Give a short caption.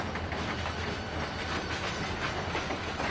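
Diesel freight locomotives, a GE B40-8 among EMD units, passing at close range: engines running with a steady low rumble, wheels clicking over rail joints, and a thin steady high whine.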